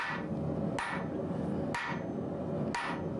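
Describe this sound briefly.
Hand hammer striking a steel drift driven into the bore of a red-hot piece of extra heavy wall tubing on a swage block, drifting it square for a hardy tool bolster.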